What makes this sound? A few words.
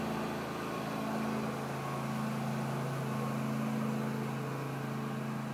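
riding mower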